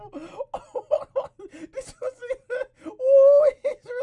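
A man giggling in short, rapid, high-pitched bursts, rising into one longer held squeal a little after three seconds in.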